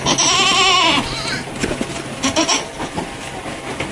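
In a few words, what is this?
goat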